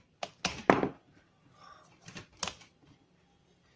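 A kitchen knife cutting into and peeling the hard rind of a squash on a wooden board: a few sharp knocks and scrapes, the loudest about a second in.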